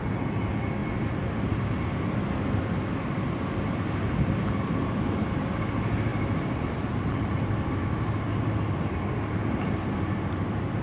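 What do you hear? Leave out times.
Steady outdoor low rumble with a constant machine-like hum running through it, like a distant engine or motor, unchanging throughout.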